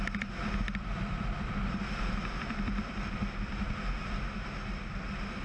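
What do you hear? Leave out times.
Kawasaki KE100's 100cc single-cylinder two-stroke engine running steadily under way on a dirt road, with wind rushing over the camera.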